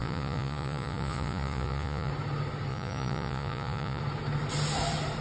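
Heavy fire rescue truck's diesel engine running steadily at low revs. About four and a half seconds in, the air brakes give a short hiss of released air.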